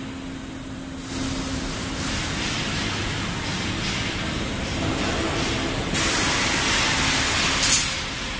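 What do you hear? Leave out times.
Steel bar peeling and straightening line running: a steady hiss of machinery with a low hum.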